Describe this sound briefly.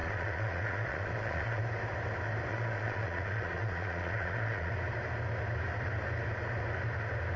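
Single-engine piston airplane's engine and propeller, heard from inside the cockpit as a loud, steady drone on final approach and touchdown.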